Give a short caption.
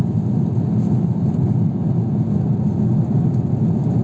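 Steady cabin noise inside a Boeing 777-300ER in cruise: a deep, even rush of engine and airflow noise heard at a window seat, unchanging throughout.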